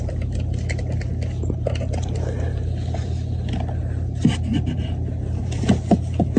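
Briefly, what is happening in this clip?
Scattered clicks and knocks from objects being handled.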